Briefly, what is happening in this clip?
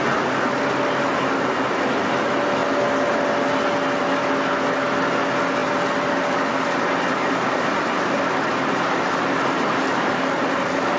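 A 4-colour rotogravure printing press running, its rollers carrying printed plastic film. It makes a steady, even machine noise with a constant mid-pitched whine.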